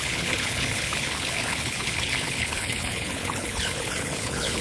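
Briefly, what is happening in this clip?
Water running and pouring steadily, an even rushing trickle like a stream or channel flowing.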